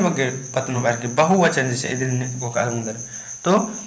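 A man talking slowly, drawing out his syllables, with one long held tone in the middle. A steady high-pitched whine runs underneath.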